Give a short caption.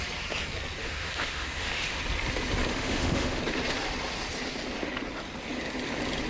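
Yeti SB100 full-suspension mountain bike ridden on a dirt trail: a steady rumble of tyres on the ground, with the bike rattling and knocking over rough spots.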